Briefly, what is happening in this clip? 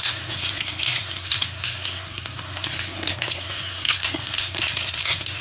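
Clear plastic bags of raw minced cat food being handled, squeezed and laid down on kitchen paper, crinkling in many short, irregular crackles, with the paper towel rustling. A steady low hum runs underneath.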